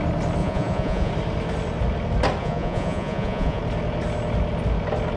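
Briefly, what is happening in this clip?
YANMAR SV40 mini excavator's diesel engine running steadily while the hydraulic thumb is cycled open and closed to bleed air from the newly plumbed thumb circuit.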